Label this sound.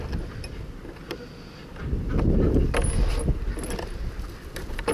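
snow shovel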